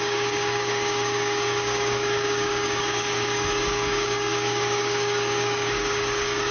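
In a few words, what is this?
electric motor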